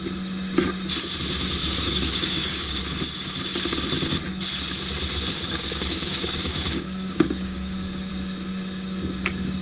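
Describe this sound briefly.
Sandblast gun in a blast cabinet firing abrasive at a small brass part.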